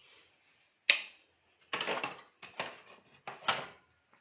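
Handling noise: about six sharp clicks and light knocks, irregularly spaced, the first about a second in the loudest.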